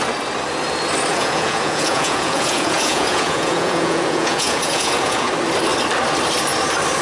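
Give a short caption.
A CCC LET2 garbage truck running on the street as it pulls up and works its Heil Rapid Rail automated side arm at a cart, with high squeals from its brakes.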